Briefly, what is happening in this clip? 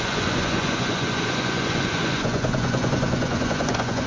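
Fiat 140-90 tractor's diesel engine running under load, driving a Pezzolato PTH 500 wood chipper through the PTO as the chipper chews eucalyptus branches.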